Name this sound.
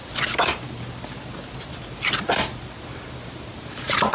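flashcards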